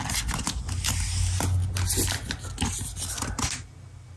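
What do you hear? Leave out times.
Hands handling Pokémon trading cards and foil booster-pack wrappers.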